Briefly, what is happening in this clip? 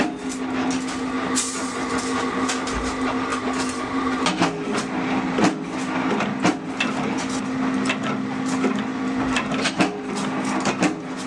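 Workshop machinery running with a steady motor hum, broken by frequent irregular sharp metallic knocks and clatter from steel spoon blanks being handled and pressed in a die.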